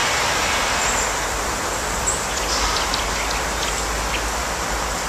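Steady outdoor background hiss, with a few faint, brief high chirps or ticks near the middle.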